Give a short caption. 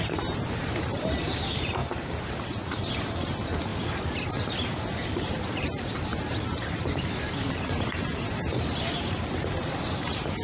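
Outdoor ambience of birds chirping faintly over a steady background hiss with a constant high-pitched drone. A few sharp clicks stand out.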